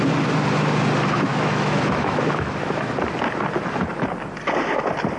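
Steady murmur of a crowd in a large sports hall over the hiss and low hum of an old VHS tape, followed in the second half by a scatter of sharp cracks and knocks as the noise dies down.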